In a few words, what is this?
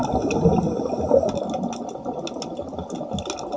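diver bubbles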